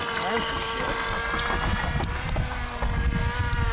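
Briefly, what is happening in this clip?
A radio-controlled HPI nitro truck's small two-stroke glow-fuel engine. It opens with several quick throttle blips that rise and fall.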